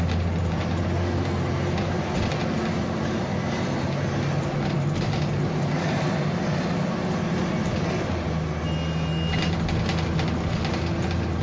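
Alexander Dennis Enviro 400 double-decker bus's diesel engine and drivetrain running under way, heard from inside the bus as it drives along. It is a steady, loud low drone whose note shifts in pitch a couple of times, with a brief faint high beep about two-thirds of the way through.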